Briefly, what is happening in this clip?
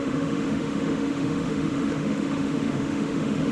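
Dyna-Glo Pro 60K propane torpedo heater's electric motor and fan running unlit, before ignition: a steady hum over an even rush of air.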